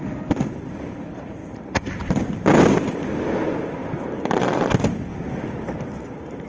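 Aerial firework shells bursting: several sharp bangs a second or so apart, with two longer, denser bursts, the loudest about two and a half to three seconds in and another around four and a half to five seconds in.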